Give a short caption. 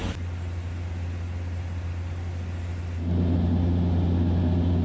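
Cessna Grand Caravan's Pratt & Whitney PT6A turboprop engine and propeller running in flight, heard from inside the cabin: a loud, steady low hum.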